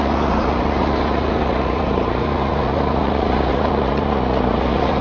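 Snow blower engine running at a steady speed, with no change in pitch.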